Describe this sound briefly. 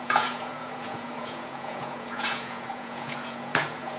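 Metal spoon stirring a thick chicken, egg and béchamel mixture in a stainless steel bowl, clinking and scraping against the bowl in irregular strokes.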